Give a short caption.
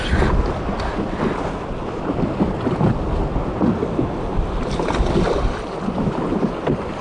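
Wind buffeting the microphone over choppy water lapping and slapping against a small boat's hull, with a few sharp knocks and splashes scattered through.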